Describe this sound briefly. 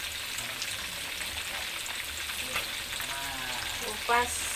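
Chicken pieces deep-frying in a wok of hot oil, a steady sizzle of bubbling oil.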